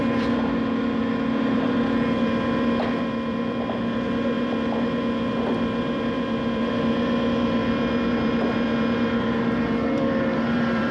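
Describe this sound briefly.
Underground core-drilling rig running: a loud, steady machine drone with several held tones that barely change in pitch.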